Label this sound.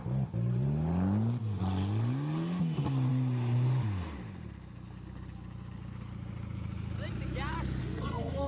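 car engine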